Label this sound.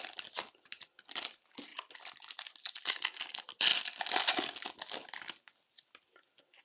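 card pack wrapper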